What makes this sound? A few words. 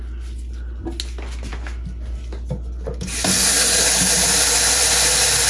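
water tap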